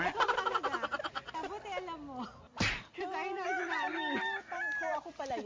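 Women laughing and chattering without clear words, with one sharp smack, like a hand clap or slap, a little over two and a half seconds in.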